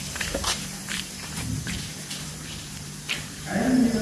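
Distant chanted dawn call to prayer from a mosque loudspeaker: a pause between phrases with a low hum and a few faint clicks, then a new phrase sets in with a rising voice near the end.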